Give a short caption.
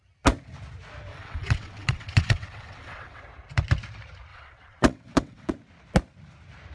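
Aerial firework shells bursting in an irregular series of about twenty sharp booms, some in quick clusters.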